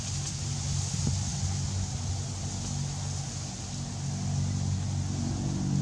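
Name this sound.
motor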